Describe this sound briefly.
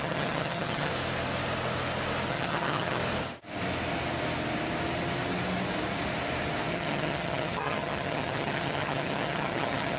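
Bugatti Veyron's W16 engine running steadily at idle.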